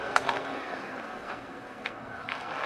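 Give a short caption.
A car rolling slowly past close by on an asphalt street.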